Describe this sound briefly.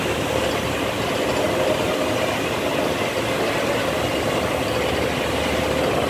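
Steady drone of a CoCo Yacht 42.3 m catamaran ferry's engines as it manoeuvres slowly, with propeller wash churning the water at its stern.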